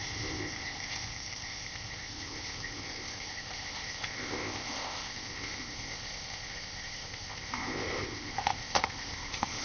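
An insect chirping in a steady, high-pitched rhythm of about six chirps a second.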